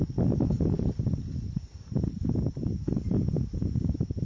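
Insects chirping in a steady high pulsed rhythm, about two to three pulses a second, over a louder low rumbling, crackling noise.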